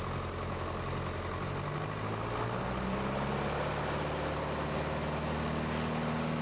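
Piper PA-28's piston engine and propeller heard inside the cockpit, the engine note rising in pitch about one and a half seconds in as power comes up for the takeoff roll, then holding steady and a little louder.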